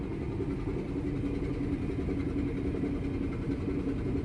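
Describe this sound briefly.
Steady low mechanical hum and rumble of a supermarket interior.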